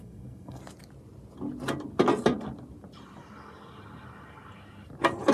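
Hands working on a small model steam traction engine: light metal clicks and knocks, loudest in a cluster about two seconds in and a pair near the end, with a soft hiss in between.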